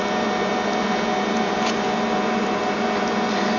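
Steady low electrical hum with a faint hiss of room background noise, and a faint tick about one and a half seconds in.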